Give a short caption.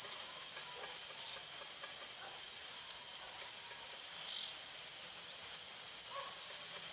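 Steady high-pitched buzzing of insects in grass.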